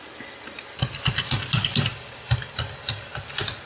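Keystrokes on a computer keyboard: about a dozen quick, irregular key clicks of a password being typed at a sudo prompt, with a louder final stroke near the end.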